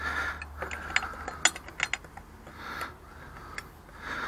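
Small metal clicks and clinks, scattered and irregular, from a carburetor lock nut and a small socket tool being handled on an outboard motor, with breathing close to the mic.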